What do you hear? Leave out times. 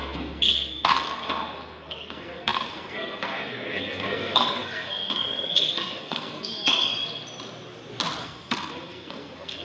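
A frontón rally.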